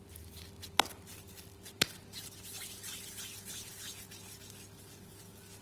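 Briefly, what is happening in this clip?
Oiled hands working puri dough in a bowl: faint soft squishing and rubbing.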